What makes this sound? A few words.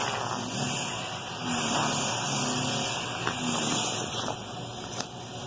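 parrot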